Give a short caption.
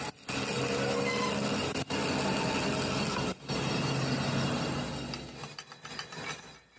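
Electric arc welding on a steel axle housing.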